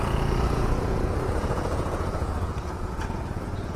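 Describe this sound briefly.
Road traffic noise: a steady low rumble of running vehicle engines.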